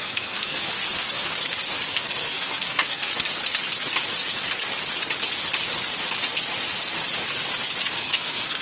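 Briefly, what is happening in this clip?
Heavy rain falling during a hailstorm: a steady hiss with many sharp ticks of impacts on hard surfaces.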